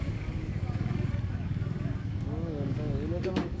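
Honda Dio scooter's small single-cylinder engine running as the scooter rides past close by and pulls away round the track. Voices call out from about two and a half seconds in.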